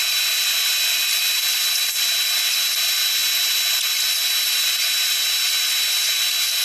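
Soldering fume extractor fan running steadily: an even hiss with a faint steady high whine and a few light ticks.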